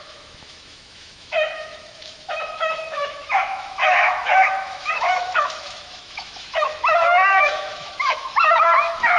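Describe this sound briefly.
A pack of beagles baying while running a rabbit, several hounds giving voice over one another in repeated calls.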